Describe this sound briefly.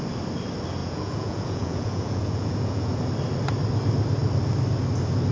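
A steady, high-pitched chorus of crickets over a background hiss, with a few faint short chirps.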